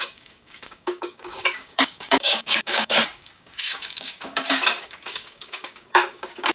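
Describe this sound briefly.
Metal bar clamps clinking and clanking as they are lifted down and set across a glued-up end-grain board.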